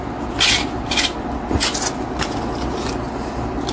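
An Old Forge Barlow pocket knife's stainless steel blade slicing through a sheet of paper in several short, scratchy strokes. The edge is really rough and cuts the paper, but not well.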